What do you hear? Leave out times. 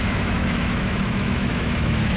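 Street traffic: small motor scooter engines running and passing close by, their pitch dipping and rising as they go past.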